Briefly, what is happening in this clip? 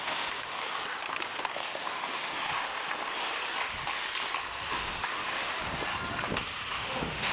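Ice hockey skates scraping and carving on rink ice during play, with short sharp clacks of sticks and puck scattered throughout.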